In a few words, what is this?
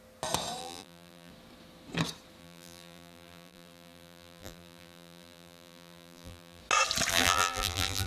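pouring water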